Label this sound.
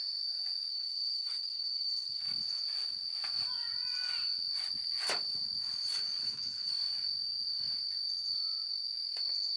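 insects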